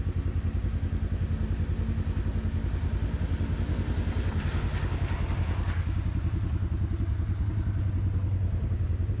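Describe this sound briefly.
Side-by-side UTV engine idling steadily with a low, even rumble.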